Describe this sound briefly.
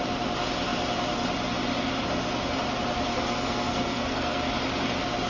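Drill press running, a number 7 stubby drill bit cutting through a stack of laser-cut metal plates: a steady motor hum.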